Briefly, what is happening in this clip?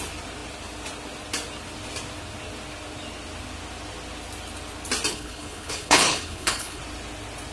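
Metal kitchen utensils clinking and knocking: a spoon against steel and aluminium pots and bowls as they are handled, with scattered sharp clinks.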